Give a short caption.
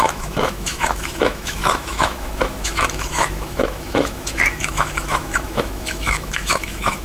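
Ice being chewed and crunched in the mouth: a dense, irregular run of sharp crackling crunches.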